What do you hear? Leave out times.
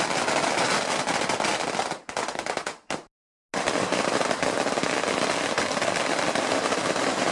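Long strings of firecrackers going off in a continuous, dense crackle of rapid bangs.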